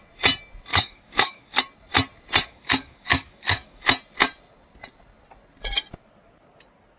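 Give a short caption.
Hammer blows on a steel punch held against the metal collar of a wooden pharsa handle.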